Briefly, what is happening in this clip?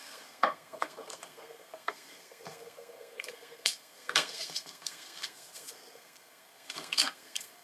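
Small scissors cutting a round disc out of thin, stiff PET bottle plastic.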